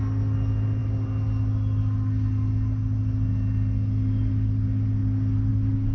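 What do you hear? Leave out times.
Electric motor and propeller of an FMS Ranger 1.8m RC plane, a steady drone from the air.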